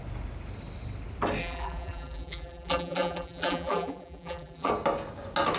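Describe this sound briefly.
Steel wrench clinking and knocking against bolts and the steel frame of a sawmill as bolts are tightened.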